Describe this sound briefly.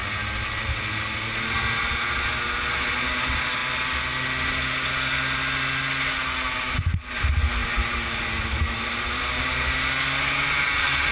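Kid kart's small engine running hard on track from onboard.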